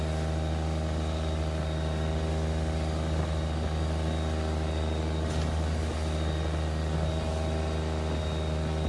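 A fishing boat's engine running steadily under way, over a hiss of wind and water as the bow cuts through rough sea.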